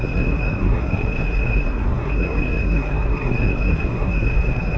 Mediapark, Köln - tree crickets, trains
place revisited, tree crickets have a different pitch tonight
(Sony PCM D50, Primo EM172)